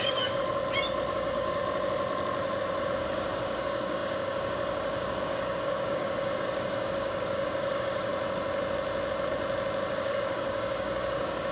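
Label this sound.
machine hum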